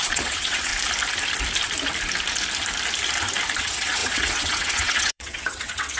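Egg rolls deep-frying in a skillet of hot oil: a steady sizzle with fine crackling. It cuts out suddenly about five seconds in and picks up again a little quieter.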